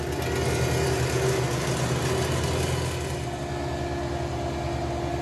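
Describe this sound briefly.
John Deere 755 compact tractor's three-cylinder diesel engine running steadily under the seat while mowing.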